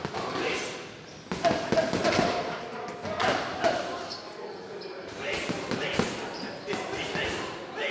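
Boxing gloves punching a heavy bag, each blow a sharp thud, thrown in quick clusters of several punches, loudest about one and a half seconds in.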